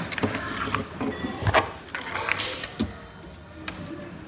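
Several light knocks and clatters of plastic toy cups being handled and set down on a wooden tabletop, the loudest knock a little under two seconds in.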